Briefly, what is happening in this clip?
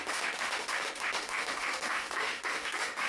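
Audience applauding.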